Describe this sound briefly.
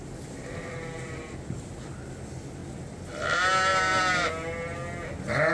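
Hungry sheep bleating for their hay, several wavering calls overlapping in about five bouts.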